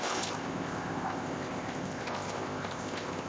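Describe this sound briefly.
A boat's engine running steadily under way, a low hum under a continuous wash of water and wind noise.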